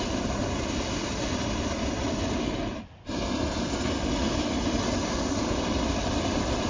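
Hot-air balloon's propane burner firing: a loud, steady rushing hiss that breaks off for a moment about two and a half seconds in, then resumes.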